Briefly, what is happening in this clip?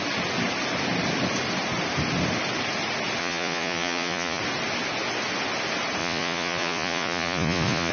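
Heavy rain falling steadily on wet ground.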